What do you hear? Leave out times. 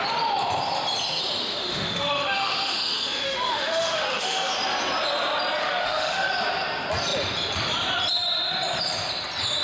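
Basketball game sound in a gym hall: a ball bouncing on the hardwood floor under a steady mix of indistinct shouting from players and spectators, all echoing off the hall.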